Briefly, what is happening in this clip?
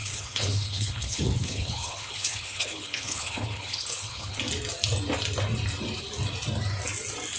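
Rice-flour-coated chicken lollipops shallow-frying in a little hot oil in a steel kadai: a steady sizzle with scattered small crackles and pops.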